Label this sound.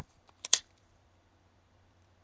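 handling objects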